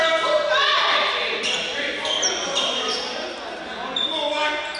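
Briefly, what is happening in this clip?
Voices of players and spectators calling out, echoing through a school gymnasium during a basketball game, with a basketball bouncing on the hardwood floor.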